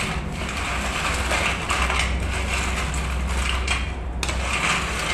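Crisp home-fried crinkle-cut potato chips crackling and rustling as hands toss them on a steel plate, with a short break about four seconds in.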